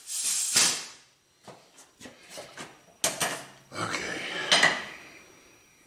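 Steel parts clinking and knocking on a shop press, as a compressor crankshaft, its bearing spacer and the steel press tubes are handled: a run of sharp metallic clinks, some with a short ring, dying away over the last two seconds.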